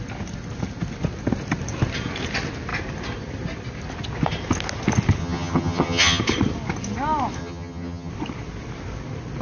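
Hoofbeats of a young horse cantering and bucking on arena sand on the lunge line, with a run of hard strikes about four and a half to six and a half seconds in.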